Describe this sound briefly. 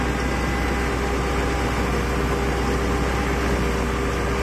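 Combine harvester working in a rice field, heard from on board: its engine and threshing machinery make a loud, steady drone with a constant hum.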